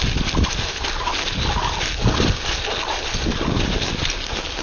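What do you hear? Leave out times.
A bicycle ridden over snow, heard from a handlebar-mounted camera: wind rumbling on the microphone and the tyres crunching through snow, with the bike jolting over bumps.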